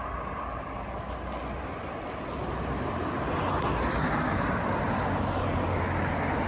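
Road traffic noise, a steady rumble and hiss that grows louder about three and a half seconds in and cuts off abruptly near the end.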